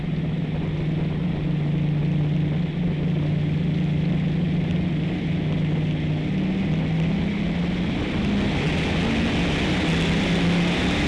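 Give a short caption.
Race car engine heard from an onboard camera at racing speed, very loud and overloaded, its note stepping up and down with the throttle through the laps.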